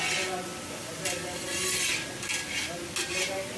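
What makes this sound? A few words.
wok stir-frying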